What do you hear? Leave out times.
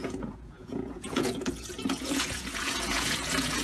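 Engine coolant draining from a loosened hose on a VW T4's 1.9 TD engine into a bucket held beneath it. A few sharp knocks come first.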